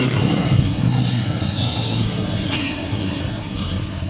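Street traffic: a motor vehicle's engine running close by over steady road noise, fading out about halfway through.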